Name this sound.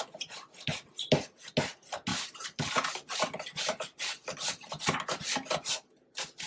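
mandoline slicer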